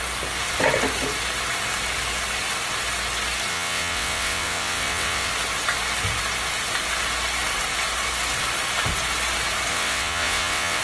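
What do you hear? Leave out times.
Food frying in hot oil in a pan: a steady sizzle. A few short knocks break through it.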